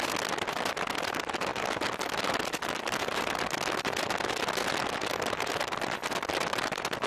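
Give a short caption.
Passenger train running at speed, heard at a coach window: a steady rush of running noise with dense crackling and no distinct rail-joint clicks.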